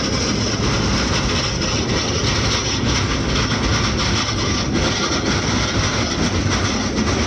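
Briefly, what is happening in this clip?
Heavy truck trailer rolling slowly along the road on a flattened tyre, giving a steady, loud rumble.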